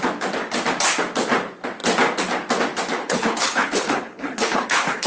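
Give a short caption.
Gumboot dance.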